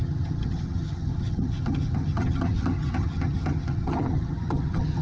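Plastic windshield cowl panel being pressed and worked into place by hand: a run of small irregular clicks and plastic rubbing as it seats along the base of the windshield.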